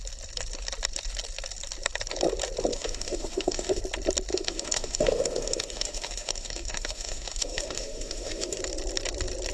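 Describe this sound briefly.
Muffled underwater sound of seawater sloshing and gurgling around a submerged camera.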